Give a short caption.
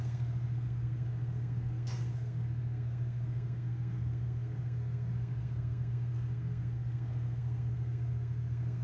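Elevator car descending at speed: a steady low hum and rumble inside the cab.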